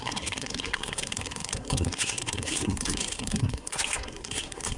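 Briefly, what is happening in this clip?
Close-up chewing and crunching of Indian chaat: crisp sev and puri shells eaten with saucy chickpea curry, a dense, irregular run of crackly crunches.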